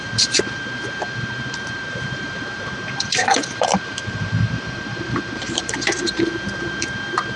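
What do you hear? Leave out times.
Small plastic bottle of brown craft paint handled and squeezed out onto a plate: scattered small clicks and knocks of the bottle and plate.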